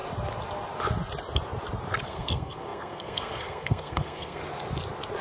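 Handling noise from a handheld camera: irregular soft thumps and small clicks over a steady background hiss.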